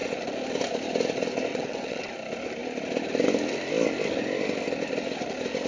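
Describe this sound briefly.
Dirt bike engine riding single track, its revs rising and falling with the throttle in repeated surges.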